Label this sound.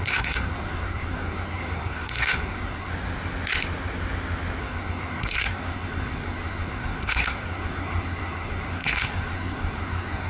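clicks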